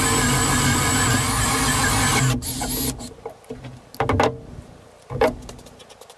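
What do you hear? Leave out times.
Cordless drill driving a 1 3/4-inch hole saw through a wooden board.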